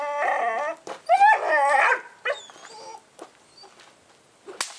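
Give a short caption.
A 15-week-old puppy barking and yipping over and over in quick high-pitched runs, some calls drawn out into falling whines.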